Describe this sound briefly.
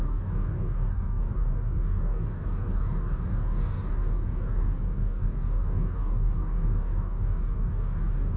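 Audi A1 1.6 TDI four-cylinder diesel car driving at a steady pace: a constant low rumble of engine and road noise that neither rises nor falls.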